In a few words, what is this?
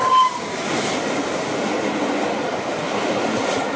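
steam train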